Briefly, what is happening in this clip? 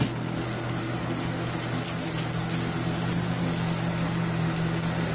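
Miele canister vacuum cleaner running steadily as its floor head is pushed across a rug, with debris clicking and rattling as it is sucked up the wand.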